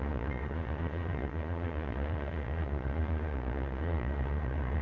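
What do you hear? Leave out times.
Norfolk Southern freight train passing close by, its GE diesel-electric locomotives running with a heavy low rumble and wheels rolling on the rails.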